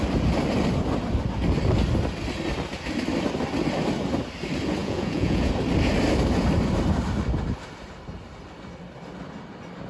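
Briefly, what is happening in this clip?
Union Pacific manifest freight train's tank cars and covered hoppers rolling past close by, steel wheels running loudly over the rails.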